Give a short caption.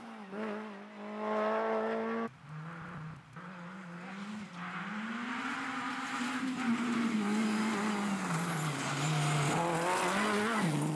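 Honda Civic Type R rally car driven hard: the engine's revs climb and drop over and over through gear changes and lifts as it passes, in several short clips joined with abrupt cuts, over a hiss of tyres on gravel.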